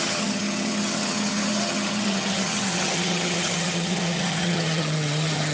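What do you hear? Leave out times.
Light limited super stock pulling tractor's turbocharged diesel engine running flat out under load as it drags the sled.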